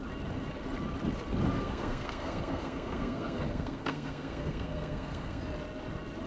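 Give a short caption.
Electric mountain bike riding along a dirt forest track: tyres rolling over earth and dry leaves and wind buffeting the microphone. The pedal-assist motor's thin whine comes and goes over the rumble.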